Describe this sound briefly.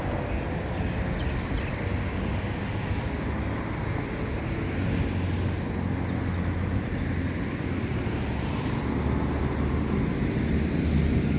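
Steady low rumble of road traffic.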